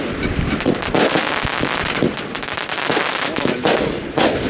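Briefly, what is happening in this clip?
Consumer firework cakes firing shot after shot.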